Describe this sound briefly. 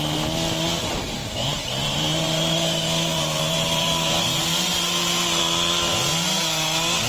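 Two-stroke chainsaw cutting through the branches of a wind-felled tree.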